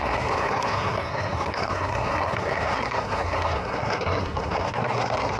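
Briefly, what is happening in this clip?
Plastic wheels of toy dump trucks rolling over concrete and loose gravel, a continuous gritty crackle with scattered small clicks.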